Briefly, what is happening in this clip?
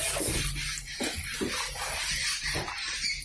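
Water being poured into a pan of spice-coated chicken pieces as a spoon stirs them: a splashing hiss with scattered wet scrapes and clicks against the pan.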